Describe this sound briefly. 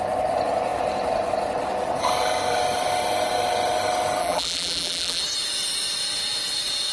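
Bench disc sander running with a steady motor whine while the edge of a plywood disc is held against the sanding disc.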